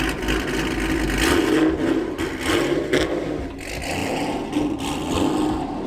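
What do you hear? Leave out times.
Supercharged fifth-generation Chevrolet Camaro with a Corsa exhaust, idling in an even pulse.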